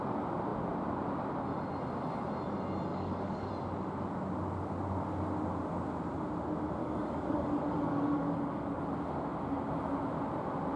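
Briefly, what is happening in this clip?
2TE25KM twin-section diesel-electric freight locomotive approaching with a freight train: the diesel engines running and the wheels rolling on the rails in a steady rumble.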